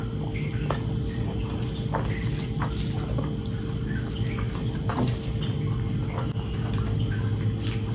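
Wet eating sounds from rice and curry eaten by hand: chewing and lip smacks along with fingers squishing and mixing the rice, heard as many short, scattered clicks and smacks. A steady low hum runs underneath.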